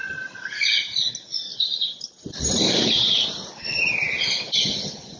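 Water poured slowly from a steel tumbler onto loose soil in a clay pot, a faint trickle that comes and goes.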